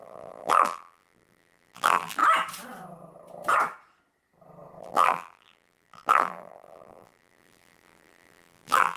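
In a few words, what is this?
dog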